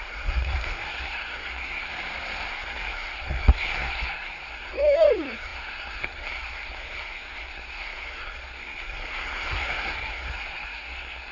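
Whitewater rapids rushing and churning around a kayak, close to the microphone, with low thumps from water hitting the boat and microphone. A short shout rises and falls in pitch about four and a half seconds in.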